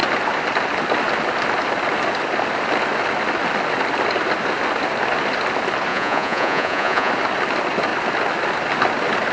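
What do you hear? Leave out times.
Steady rain falling: an even hiss with scattered louder drips ticking through it.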